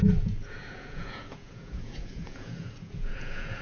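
Mostly quiet room with a faint click just after the start and a short breath through the nose about three seconds in.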